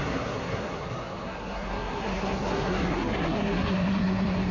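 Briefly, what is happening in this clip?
Electric trams passing along a city street over steady road traffic.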